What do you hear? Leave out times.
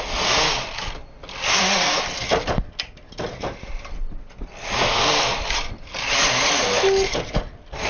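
Carriage of a single-bed domestic knitting machine pushed back and forth across the needle bed, knitting several rows with a rattling swish on each pass.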